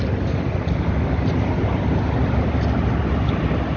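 Steady low rumble of diesel semi-trucks at a truck stop, with a few faint light ticks over it.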